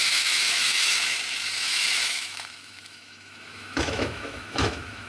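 Water pouring in a stream into a stainless steel pot holding salmon pieces and vegetables, a steady splashing rush that stops just under two and a half seconds in. Near the end come two sharp knocks about a second apart.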